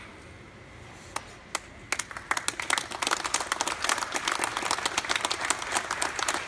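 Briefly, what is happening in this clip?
Audience applauding: a few scattered claps.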